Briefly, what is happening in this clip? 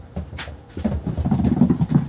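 Five-week-old Carolina Dog puppies playing.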